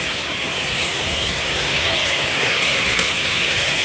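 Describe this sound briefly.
Model electric trains running on metal track: a steady rushing whir of wheels and motors.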